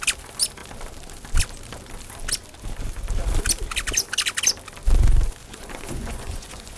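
Flock of saffron finches giving short, high chirps in scattered bursts, busiest about three and a half to four and a half seconds in. A brief low thump a little past the middle is the loudest sound.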